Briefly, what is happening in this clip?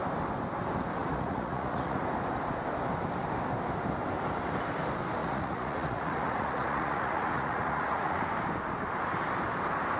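Steady road noise of a car being driven along at an even pace: a constant noise of tyres and engine with no sudden events.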